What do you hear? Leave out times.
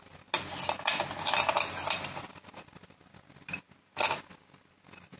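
Small metal parts of an I.F. transformer coil assembly clinking and scraping on a wooden workbench as it is handled.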